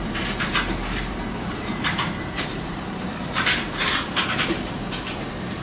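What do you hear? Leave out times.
Brush pen strokes on paper.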